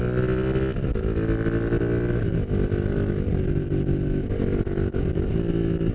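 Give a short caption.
Motorcycle engine heard from on board while riding. The pitch climbs under acceleration and drops sharply again and again as gears are changed and the throttle is rolled on and off.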